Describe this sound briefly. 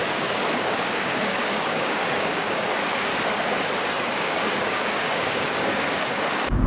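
Steady rushing, splashing water in a tank crowded with live eels, the water foamy with bubbles.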